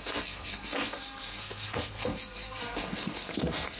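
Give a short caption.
Insects chirring steadily in a high, fast-pulsing drone, with sharp knocks scattered through it.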